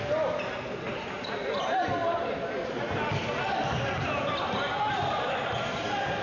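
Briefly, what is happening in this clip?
Indoor basketball game: a basketball bouncing on the hardwood court amid indistinct shouting and talking from players and spectators, echoing in a large gym.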